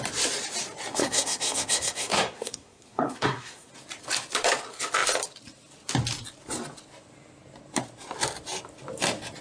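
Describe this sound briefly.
Pocket knife blade slicing and scraping through packing tape on a cardboard box, in several runs of quick rasping strokes with short pauses, along with knocks of the box being turned over on a wooden tabletop.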